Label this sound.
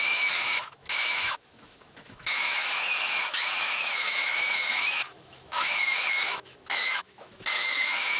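wheel sander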